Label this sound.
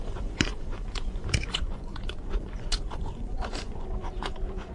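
chewing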